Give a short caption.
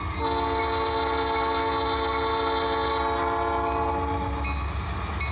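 Buffalo & Pittsburgh diesel locomotives pulling a freight train, their engines rumbling steadily as they pass, while the multi-tone air horn sounds a long blast, a short one and a long one.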